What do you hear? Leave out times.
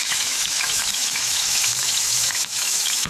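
Lionfish fillets frying in hot oil in a black pan: a steady high sizzle with scattered sharp pops.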